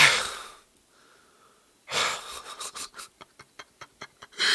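A man's breathing in a pause between words: an exhale at the start and another breath about two seconds in, followed by a run of small mouth clicks, then a quick intake of breath near the end.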